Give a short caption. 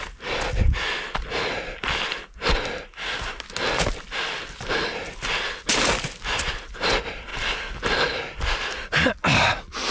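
A runner panting hard, breath close to a head-mounted microphone.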